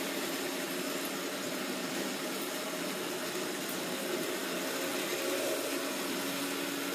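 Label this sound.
mixer grinder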